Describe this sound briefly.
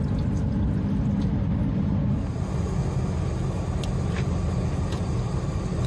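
Engine coolant trickling and splashing out of an open thermostat housing as the thermostat is pulled, with a few light clicks of parts being handled.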